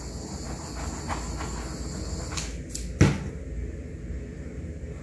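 Small handheld butane torch hissing steadily as its flame is played over wet acrylic paint to pop air bubbles, stopping about three seconds in. A single sharp knock comes just before the hiss ends.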